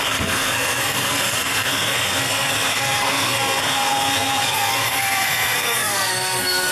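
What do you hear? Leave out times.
Dremel rotary tool spinning up and cutting through a cured carbon fibre composite tube. It starts with a steady high whine.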